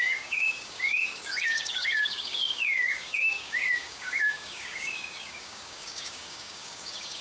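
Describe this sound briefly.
Rufous-bellied thrush singing: phrases of clear, fluty whistled notes that glide up and down.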